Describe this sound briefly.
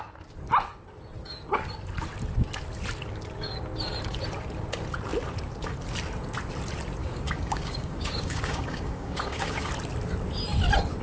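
Young Weimaraner whining in short high-pitched whimpers and the odd yip, in distress over its toy floating out of reach in the pool, over a steady low rumble.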